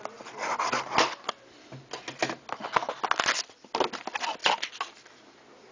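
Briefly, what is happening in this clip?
Hands handling the cardboard and wrapping of a box of hockey trading-card packs.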